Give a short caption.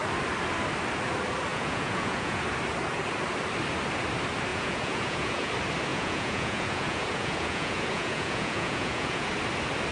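Heavy, steady rushing of water pouring over a masonry dam's overflow spillway and churning over a weir in the channel below: the reservoir is full and overflowing after days of heavy rain.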